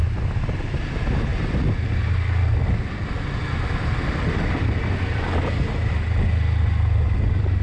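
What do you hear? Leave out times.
Motorcycle engine running at steady speed while riding, with a constant low hum that varies a little, under a rush of wind and road noise.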